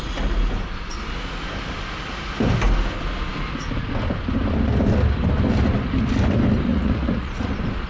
The Bin Men, Malvern Worcestershire, UK - The Bin Men
Every 2nd Thursday garden rubbish is collected by a special truck from large wheeled bins left out in the street.
West Midlands, England, United Kingdom, April 2021